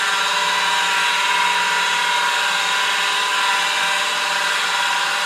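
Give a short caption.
Spindle motor of a 1981 Quantum 2040 8-inch hard drive, run on 115 V AC, spinning the platters up.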